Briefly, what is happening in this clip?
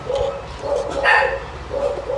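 Scissors snipping paper with a few small clicks.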